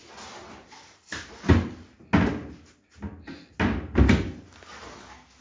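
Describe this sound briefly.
Kitchen cabinet doors being opened and shut.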